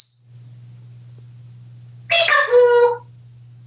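African grey parrot giving a loud, short high whistle that falls slightly, then about two seconds later a longer, lower call with a wavering pitch lasting about a second.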